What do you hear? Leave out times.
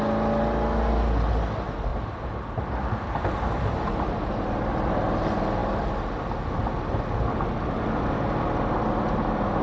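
A C6 Corvette's V8 running through a loud aftermarket exhaust under acceleration.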